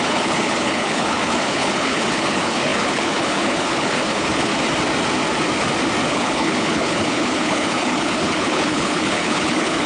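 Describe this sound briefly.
WashTec EasyWash rollover car wash in its drying stage: the blower fans of the top dryer bar running with a steady, loud rush of air and a faint steady whine.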